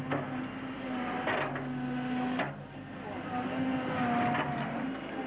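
Hydraulic excavator running, its diesel engine and hydraulics holding a steady tone that shifts slightly in pitch, while the toothed bucket digs into stony soil. Several sharp knocks as the bucket strikes stones and rubble.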